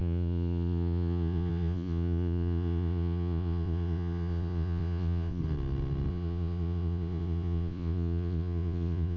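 2012 Honda CBR250R's single-cylinder engine accelerating hard through the gears. The pitch climbs in each gear and drops back at three upshifts, about 1.8, 5.5 and 7.8 seconds in, then holds nearly steady.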